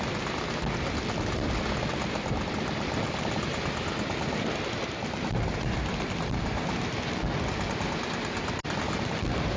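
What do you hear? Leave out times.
Massed machine-gun fire: many automatic weapons firing at once in a dense, unbroken roll of overlapping shots.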